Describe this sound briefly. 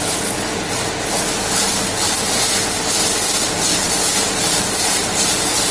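Plastic bags worn as gloves crinkling and rustling as hands scoop and shape mashed potato mixture in a glass bowl.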